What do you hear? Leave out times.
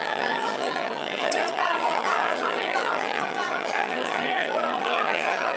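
Many people talking at once close by: a steady chatter of overlapping voices with no single speaker standing out.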